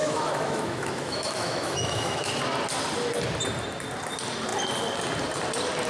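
Table tennis balls clicking off bats and tables at several tables at once, an irregular stream of light clicks over a murmur of voices in a large sports hall.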